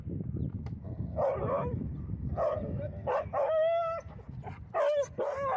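A dog whining and yipping in a series of short, high calls, with one longer, steady whine a little past the middle.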